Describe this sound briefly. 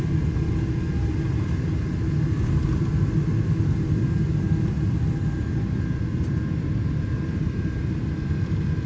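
Steady jet engine rumble of a Boeing 777-300ER's GE90 engines, heard inside the cabin during the takeoff phase.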